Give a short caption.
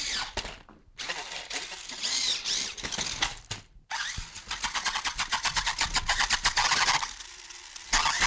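Small electric toy motors and plastic gearboxes run on far more than their rated voltage, whirring, buzzing and clattering at high speed.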